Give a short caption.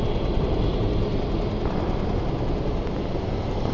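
Dark ambient drone: a dense, steady low rumble with a layer of hiss above it, with no beat.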